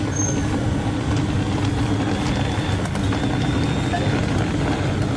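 Steady low mechanical hum of street traffic and shop machinery.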